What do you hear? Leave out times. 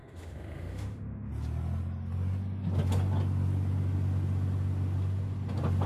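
Swaraj 735 FE tractor's diesel engine running at idle.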